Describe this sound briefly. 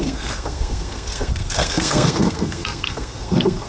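Wind rumbling on the microphone.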